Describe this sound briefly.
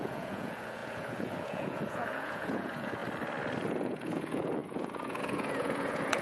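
Motorcycle engines passing close by, over the steady drone of a helicopter hovering overhead, with some wind on the microphone.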